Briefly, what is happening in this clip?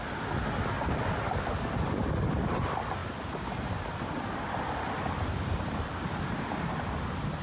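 Wind buffeting the microphone over a steady wash of many motorboats running at speed, their engines and wakes blending into one drone.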